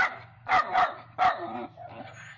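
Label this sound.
dog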